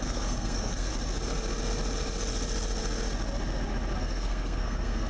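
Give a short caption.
Steady road and engine noise heard from inside a moving car. Over it, a phone's ringback tone plays through a speakerphone.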